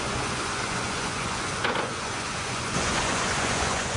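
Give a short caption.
Steady rush and splashing of pool water, with a California sea lion churning the surface at the pool's edge.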